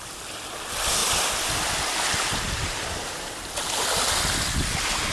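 Small waves washing in along the shore and around a low jetty, swelling about a second in and again near four seconds. Wind rumbles on the microphone.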